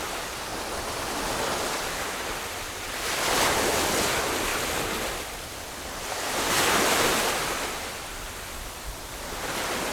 赤崁村, Baisha Township - Sound of the waves
Sound of the waves, at the beach
Zoom H6 Rode NT4
Penghu County, Baisha Township, 22 October 2014